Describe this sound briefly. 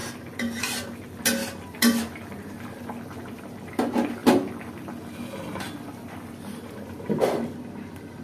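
A spoon scraping and clinking against a cooking pot in short bursts with pauses between, as fish pieces are stirred into a curry gravy.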